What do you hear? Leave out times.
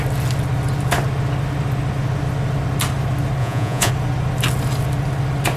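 Steady low machinery hum of a ship's galley, with scattered light clicks and knocks as pieces of seasoned chicken fillet are laid into a metal baking tray.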